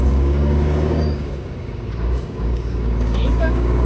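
Heavy truck diesel engine heard from inside the cab, pulling steadily. About one and a half seconds in, the engine note drops away for about a second, as in a gear change, then picks up again.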